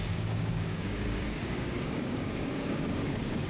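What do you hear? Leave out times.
Cab interior of a Mitsubishi Fuso truck on the move in rain.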